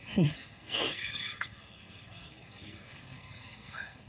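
A short falling vocal sound about half a second in, sliding quickly from high to low, then a brief breathy burst about a second in, like a gasp or a sniff.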